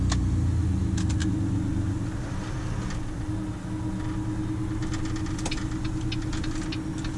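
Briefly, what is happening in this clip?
Volvo FM 340 truck's diesel engine running while driving, heard from inside the cab.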